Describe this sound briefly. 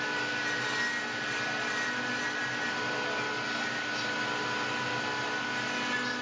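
CNC router spindle running at about 12,000 rpm while a tapered carving bit cuts a relief into wood: a steady machine whine over the noise of the cut.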